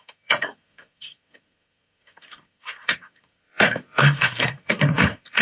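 Handling noise from upright vacuum cleaners being moved by hand with their motors off: a few faint clicks, then a quick run of louder clunks and knocks in the last two seconds.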